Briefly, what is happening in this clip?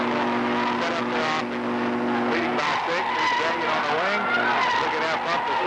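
Basketball sneakers squeaking on a hardwood gym floor in many short chirps, with a basketball bouncing and a crowd's steady background noise and voices.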